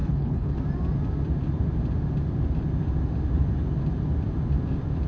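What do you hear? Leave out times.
Steady cabin drone of an ATR 42 twin-turboprop airliner, its engines and propellers making an even low hum under a wash of air noise.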